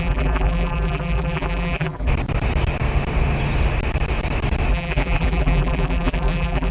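Steady low rumble and hiss of city background noise picked up by an outdoor nest-box microphone, with a few faint clicks.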